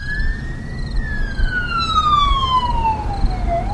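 A siren wailing, starting abruptly. Its pitch rises to a peak about a second in, slides slowly down for nearly three seconds, and starts to climb again near the end, over a low rumble.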